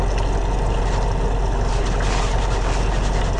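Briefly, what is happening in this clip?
Steady low hum and faint water noise around a small fishing boat sitting on calm lake water, with a few faint clicks.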